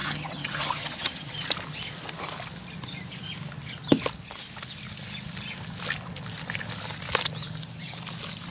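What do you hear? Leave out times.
Hands crushing and crumbling lumps of sand-cement in a tub of water: a continuous gritty crunching and crackling mixed with sloshing and splashing, broken by a few sharper snaps as chunks break. A steady low hum runs underneath.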